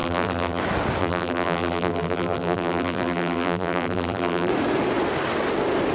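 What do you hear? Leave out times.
Electric motor and propeller of an FPV flying wing whining steadily in flight, heard through the wing's onboard camera, with wind rushing over the microphone.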